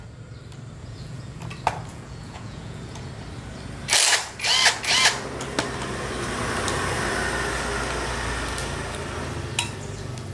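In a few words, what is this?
motor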